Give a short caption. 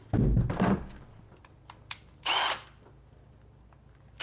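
Milwaukee cordless impact driver and drill run briefly with no load: about seven short trigger pulls, each motor whirring up and winding back down.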